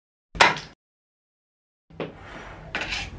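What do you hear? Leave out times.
Katana swung through the air.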